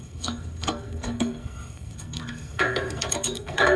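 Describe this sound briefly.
A screwdriver turning out the screw that holds a steam radiator valve's handle.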